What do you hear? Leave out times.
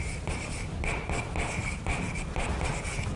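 Chalk writing on a blackboard: sharp taps as the chalk strikes the board, between scratchy strokes, at an irregular writing pace.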